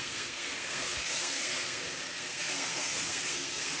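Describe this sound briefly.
Steady, loud hissing rush of cleaning equipment running inside a vertical tank, with a few faint knocks.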